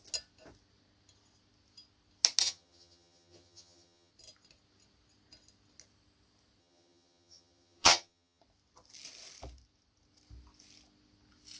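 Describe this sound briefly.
Small metal parts clinking and knocking against each other and a hard surface as they are handled, with irregular clicks and a few louder knocks, one of them ringing briefly.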